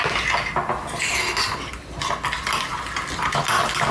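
Metal spoon stirring a thin liquid batter in a ceramic bowl, clinking and scraping against the bowl, with a couple of sharper clinks near the end.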